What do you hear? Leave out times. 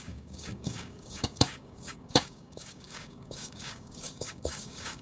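Bread dough ingredients being mixed by hand in a large stainless steel bowl.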